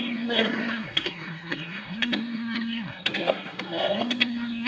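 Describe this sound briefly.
Hand pump groaning with each stroke of its handle.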